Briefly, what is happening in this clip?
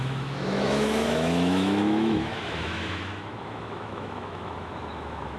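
Porsche 718 Cayman GT4 RS's 4.0-litre naturally aspirated flat-six engine accelerating hard.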